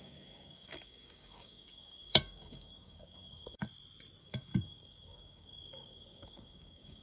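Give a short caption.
Kitchen utensils and dishes clinking and tapping now and then, with a few short bursts of ringing clatter.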